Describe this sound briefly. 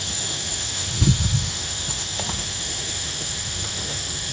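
Steady high chorus of forest insects.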